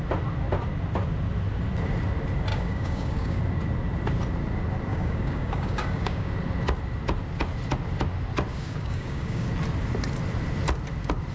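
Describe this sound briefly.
Cleaver chopping meat on a block.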